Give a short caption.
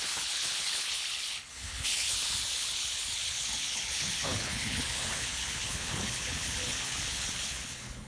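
Steam locomotive Robert Dollar #3 venting steam from its open cylinder cocks as it rolls slowly along, a loud hiss that comes in long blasts with a few brief breaks.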